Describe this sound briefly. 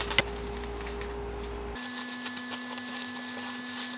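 Food-prep handling sounds: a spatula scraping fillings onto rice on a seaweed sheet.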